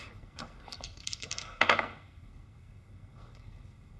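Two twenty-sided dice rolled for a check with advantage, clattering on the table: a few light clicks and knocks over the first two seconds, the loudest near two seconds in.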